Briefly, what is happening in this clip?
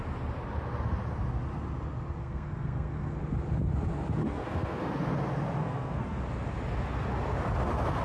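Distant rushing drone of a Boeing 737-800 airliner's jet engines as it flies past.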